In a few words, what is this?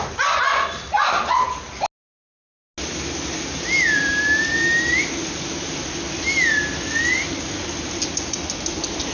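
puppy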